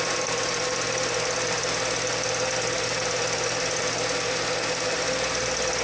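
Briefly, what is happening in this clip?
Steady, unchanging mechanical whir with hiss and a constant hum.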